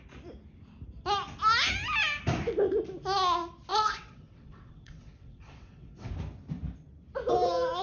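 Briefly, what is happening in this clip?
A baby laughing in short, high-pitched bursts, with quiet gaps between them.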